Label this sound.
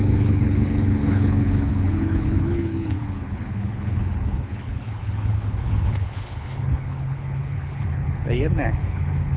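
engine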